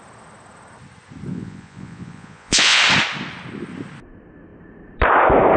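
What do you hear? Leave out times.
Two rifle shots from a Savage 93 in .17 HMR.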